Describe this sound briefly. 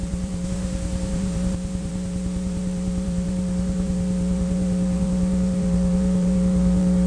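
Steady electrical mains hum: one strong low tone with a ladder of overtones above it, holding an even pitch and slowly growing louder.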